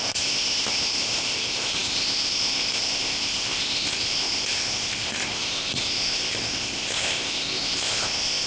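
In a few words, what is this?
insects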